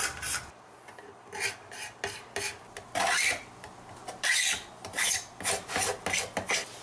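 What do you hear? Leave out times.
Steel card scraper shaving a 3D-printed plastic part, throwing off curled shavings.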